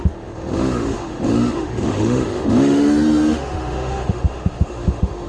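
Two-stroke engine of a 2000 Yamaha YZ250 dirt bike with an FMF Fatty pipe, revving up and down hard as it is ridden along a woods trail. In the last second and a half comes a quick run of sharp knocks as the bike goes over rough ground.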